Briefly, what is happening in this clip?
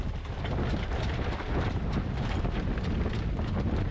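Strong wind buffeting the microphone over the rush of water along the hull of a small sailboat heeled and sailing upwind in a rising blow. The rumbling noise is loud and steady throughout.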